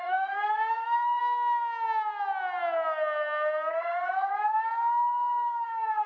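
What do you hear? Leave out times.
Emergency warning siren wailing.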